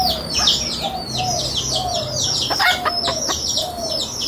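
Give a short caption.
Continuous rapid high chirping of many birds.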